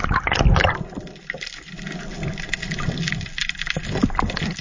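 Water sloshing and rushing around a spearfisher's camera in the sea, with a few sharp knocks and clicks in the first second.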